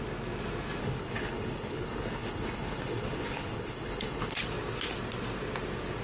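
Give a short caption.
Kitchen utensils clicking and tapping against bowls during hand mixing, in small clusters of sharp clicks separated by quiet stretches.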